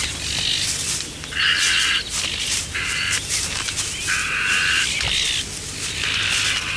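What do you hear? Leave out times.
A colony of azure-winged magpies giving harsh alarm calls over and over, several birds at once, as they mob a ladder snake climbing to their nest.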